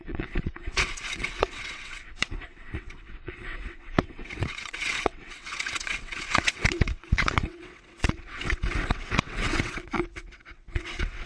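A GoPro camera in its case being knocked about and scraped through grass by a puppy: constant rustling and scraping against the case, with frequent sharp knocks.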